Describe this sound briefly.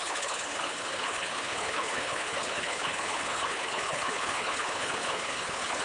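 Modified Swaraj 855 tractor's diesel engine running.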